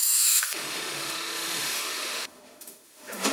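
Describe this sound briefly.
Duct tape being pulled off the roll.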